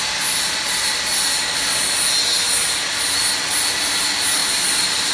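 GFJ-90KW high-speed mixer running under test: a steady mechanical hum and hiss with a constant high-pitched whine.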